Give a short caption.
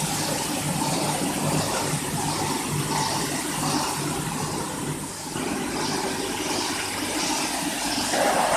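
Adhesive tape slitting and rewinding machine running.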